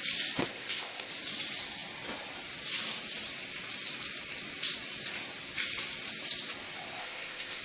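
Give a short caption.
Water running steadily from a kitchen tap, with a few sharp clicks and knocks.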